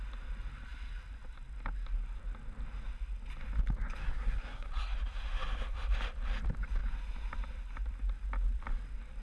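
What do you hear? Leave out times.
Skis hissing and swishing through deep powder snow in a run of turns, over a heavy wind rumble on a helmet-mounted camera's microphone.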